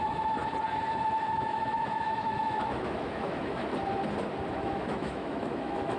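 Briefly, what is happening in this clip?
Narrow-gauge steam locomotive sounding its whistle.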